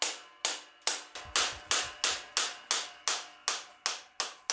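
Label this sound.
hammer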